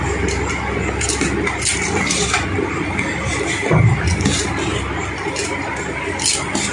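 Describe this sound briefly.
A metal spoon stirring thick batter in a stainless steel bowl, with light, irregular clinks and taps of the spoon against the bowl.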